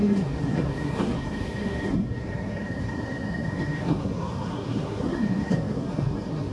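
Cabin sound of a Stockholm Metro C20 subway car standing at a station platform: a steady low hum, with a single high steady tone over it that cuts off about three and a half seconds in. Faint voices are heard.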